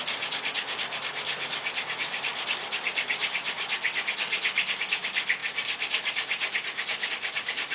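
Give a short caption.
Hand-drill friction fire: a Paulownia spindle spun back and forth between the palms, grinding in the notch of a Paulownia hearth board with a rapid, even rhythm of rasping strokes. The wood is smoking as the friction builds toward a coal.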